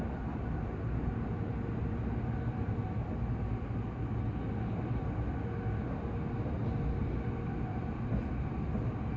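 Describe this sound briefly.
Running noise of an E257 series 0-bandai electric limited express train heard from inside the carriage: a steady low rumble of wheels on rail with a faint steady hum, unchanging throughout.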